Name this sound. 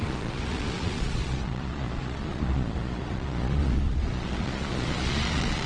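ocean surf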